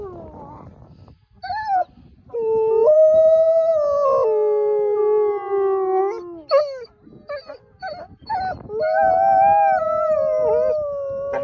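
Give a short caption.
Two wolves howling together in long, gliding howls, often at two different pitches at once.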